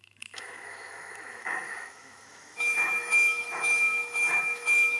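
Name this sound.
model locomotive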